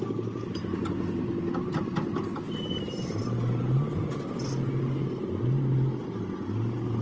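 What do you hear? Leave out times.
A motor vehicle engine running with a steady low rattle.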